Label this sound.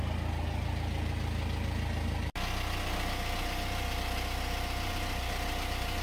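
marine diesel engine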